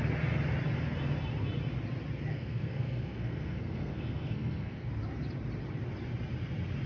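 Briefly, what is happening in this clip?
Steady outdoor urban background noise with a low rumble.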